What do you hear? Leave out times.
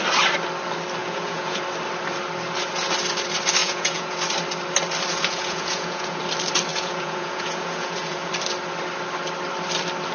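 Intermittent rustling and scratching as a duffel bag is handled, possibly including its zippers.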